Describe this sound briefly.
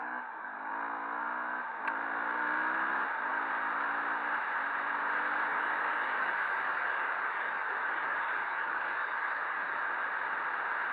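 KTM 400 enduro motorcycle's single-cylinder engine.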